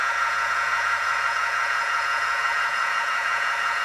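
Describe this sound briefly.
HO scale SD70 model locomotive's DCC sound decoder playing a steady diesel engine sound through its small onboard speaker, under a constant hiss.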